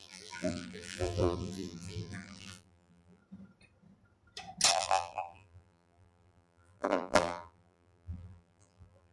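Water pouring for about three seconds, then kitchen pots and utensils clattering: a loud clash about four and a half seconds in and two sharp knocks a couple of seconds later.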